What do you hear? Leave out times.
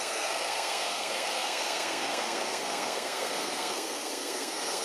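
Steady rushing ambience of a crowded beach: surf and the indistinct murmur of a crowd, with no single sound standing out.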